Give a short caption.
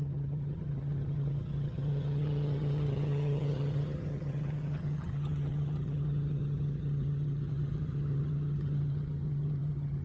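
Polaris RZR side-by-side engine running steadily at low trail speed.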